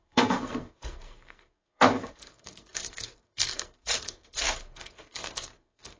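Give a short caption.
A foil trading-card pack being torn open and crinkled by hand: an irregular string of sharp crackling rustles and clicks, with cards handled among them.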